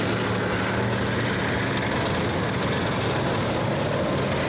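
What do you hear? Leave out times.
Several tracked battle tanks driving and turning close by: a steady, heavy engine drone mixed with the clatter of their tracks on the road.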